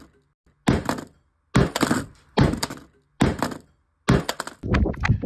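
Heavy blows on a hard drive lying on a wooden table, about seven sharp thunks roughly one a second, each with a short ring, the fifth and sixth coming as a quick cluster of knocks. The drive is being smashed at its centre hub so that its data can no longer be read.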